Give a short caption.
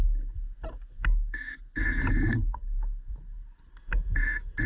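Diver propulsion vehicle (underwater scooter) motor heard underwater: a few short bursts and sharp clicks.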